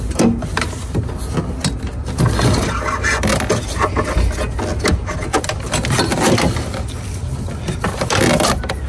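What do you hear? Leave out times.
Polyurethane breather hose being fed and pulled by hand through a crowded engine bay, with scattered clicks, taps and rubbing as it catches on other hoses and parts.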